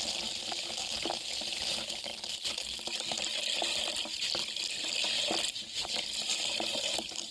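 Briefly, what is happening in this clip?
Dry, dusty concrete lumps crumbled by hand close to the microphone, the grit and powder falling into a steel bucket: a steady gritty hiss full of small crackles.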